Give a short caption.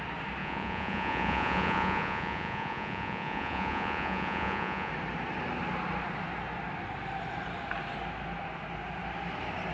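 A go-kart driving round an indoor track, heard from on board.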